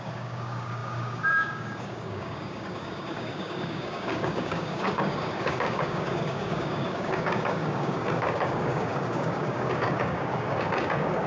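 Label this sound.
train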